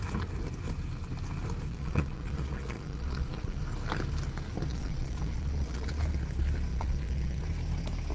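Nissan Terrano II 2.7 TDi diesel engine running slowly as the 4x4 crawls over a loose rocky track, with stones clicking and knocking under the tyres. The engine grows louder in the last few seconds as the vehicle comes closer.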